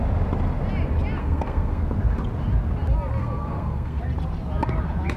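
Two sharp pops of a tennis racket striking a ball, about three seconds apart, over a steady low rumble.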